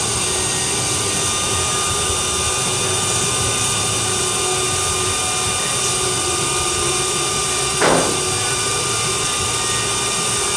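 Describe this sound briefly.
Bolt Buster induction heater running a heat cycle on a rusted, seized nut, superheating it so that it expands: a steady whine that holds one pitch.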